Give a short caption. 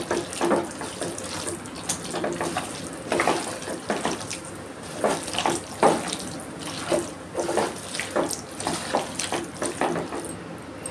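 A hand squishing and kneading raw chicken pieces with yogurt, sliced onions and spice paste in a clay pot, in irregular strokes.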